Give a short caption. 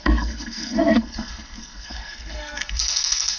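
Airsoft rifle firing rapid full-auto bursts of sharp clicks.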